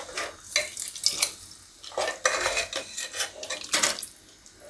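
A metal ladle stirs potato pieces in watery gravy inside a pressure cooker, with irregular clinks and scrapes of the ladle against the pot and a slosh of liquid. The stirring dies away near the end.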